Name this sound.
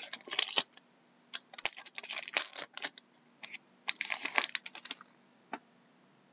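card pack wrapper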